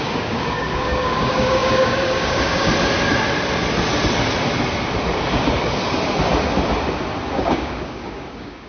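Odakyu 1000 series electric train pulling out of the platform: a motor whine rising slowly in pitch over the clatter of wheels on rail joints as the cars pass. The sound fades away near the end as the train draws off.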